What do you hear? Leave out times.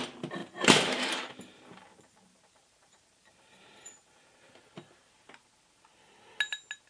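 Steel parts of a Hardinge lathe collet closer knocking and clinking as they are handled and slid together by hand.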